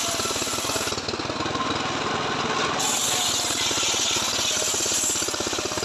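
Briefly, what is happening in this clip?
Homemade engine-driven circular sawmill ripping mahogany slabs.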